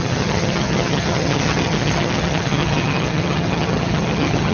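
Empty autorack cars of a freight train rolling past: a steady rumble of steel wheels on the rails.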